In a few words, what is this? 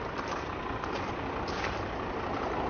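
footsteps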